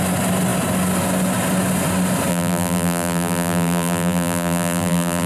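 Small rice combine harvester running steadily as it cuts and gathers flattened rice. A continuous engine hum sits under a dense mechanical noise from the machine.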